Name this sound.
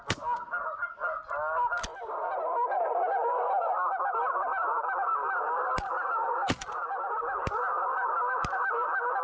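goose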